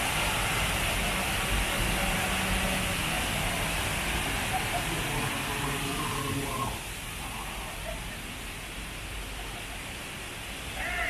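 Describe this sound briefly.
Theme-park flash-flood effect: a torrent of water gushing down and splashing hard against the ride tram's windows.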